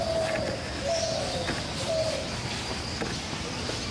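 A dove cooing: three slightly falling coos in the first two and a half seconds, over a steady high-pitched background buzz.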